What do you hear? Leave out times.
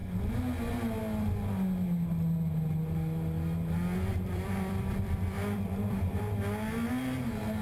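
Race car engine heard from inside the cabin, pulling hard on a time-attack run: its pitch rises and falls again and again as the driver accelerates and lifts for the corners.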